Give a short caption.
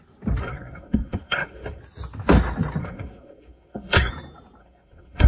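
Wooden display cabinet handled by hand, its doors opened with a series of wooden knocks and clatters.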